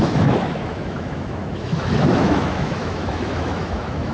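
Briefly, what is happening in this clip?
Small sea waves breaking and washing up the shore in a steady wash.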